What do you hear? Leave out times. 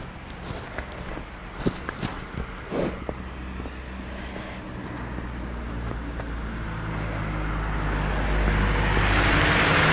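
A van driving past on a wet, slushy road.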